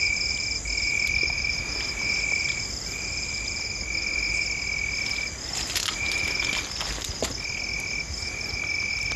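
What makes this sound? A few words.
cricket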